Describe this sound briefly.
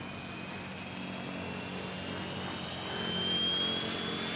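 Compass 7HV electric RC helicopter spooling up on the ground.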